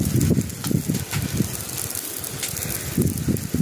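Dry grass and banana plants burning with a light, irregular crackle, under uneven low gusts of wind buffeting the microphone.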